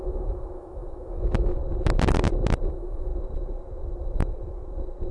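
Wind rumble and a steady electrical hum on an outdoor nest-box camera microphone. A quick cluster of sharp clicks or knocks comes about one and a half seconds in, with single clicks just before it and again near the end.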